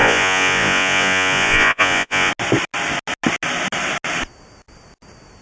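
Steady hiss, broken by short dropouts and a couple of sharp clicks, that cuts off to near silence about four seconds in.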